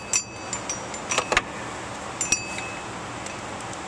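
Irregular metallic clinks with a bright ringing: a chrome ratchet and socket knocking against metal while undoing the 14 mm bolts of a power steering pump through the holes in its pulley. The loudest clinks come about one and a half seconds in, with one more ringing clink about a second later.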